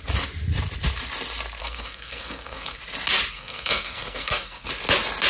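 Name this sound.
bubble wrap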